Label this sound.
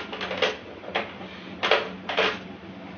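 kitchen appliance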